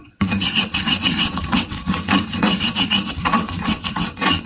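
Stone pestle (ulekan) grinding and scraping a wet spice paste against a flat stone mortar (cobek). The gritty rubbing starts about half a second in and goes on in quick, uneven strokes.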